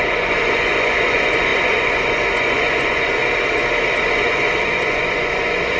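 Steady hiss of band noise from a Voyager VR9000 CB radio's speaker, squelch open, as the receiver is stepped channel by channel through the 26.7–26.8 MHz lowers with no signals coming through. Faint clicks come and go as the channel knob is turned.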